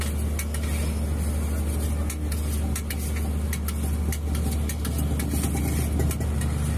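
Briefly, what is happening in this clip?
Flatbread frying on a flat steel griddle: sizzling and clicks of a metal spatula against the griddle over a steady low rumble.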